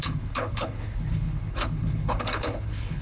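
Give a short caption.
Car jack being cranked down to lower the car.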